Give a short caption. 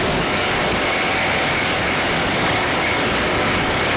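Microd race car engines running steadily at racing speed, picked up by an onboard camera. The sound is overloaded and distorted, a dense steady din with a few constant tones running through it.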